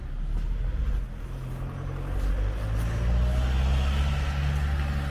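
Deutz farm tractor's diesel engine running steadily, a low hum that grows a little louder as the tractor comes closer.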